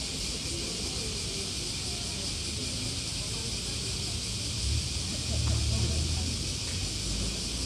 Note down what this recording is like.
Cicadas singing and people playing ground golf in Hatonomori Park on a host summer day.